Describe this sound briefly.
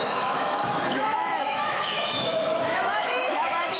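Sound of a basketball game in play in a large gymnasium: a basketball dribbled on the hardwood court under the overlapping voices of players, coaches and spectators calling out, all echoing in the hall.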